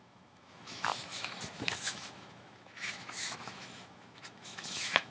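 A book being handled: faint paper rustling in short irregular bursts, with a few soft taps.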